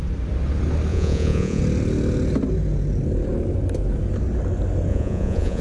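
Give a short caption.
Small scooter engine running as the scooter pulls away and rides on, with a steady low rumble under it.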